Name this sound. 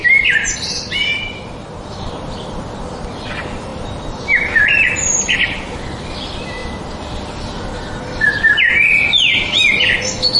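songbird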